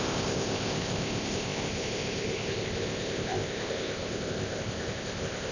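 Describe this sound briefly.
Steady rush of whitewater cascading down a rocky gorge.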